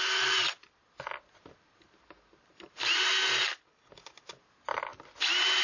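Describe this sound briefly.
Cordless drill-driver backing out the screws of a plastic battery-pack case.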